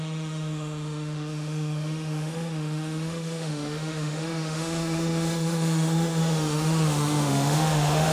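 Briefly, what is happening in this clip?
Super Sport class pulling tractor's turbocharged diesel engine running flat out under load as it drags the weight sled, holding a steady note and growing louder as it comes nearer.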